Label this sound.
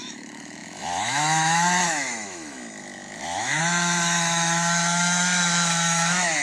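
chainsaw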